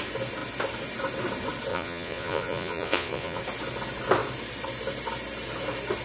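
Kitchen faucet running steadily into a plastic dish tub in a steel sink, with a few light knocks. The loudest knock comes about four seconds in.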